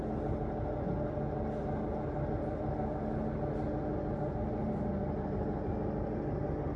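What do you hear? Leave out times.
Submarine's engine running with a steady drone of several low tones.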